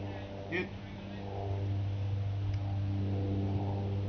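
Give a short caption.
A steady low hum, like an engine or motor running at constant speed, with faint brief sounds over it.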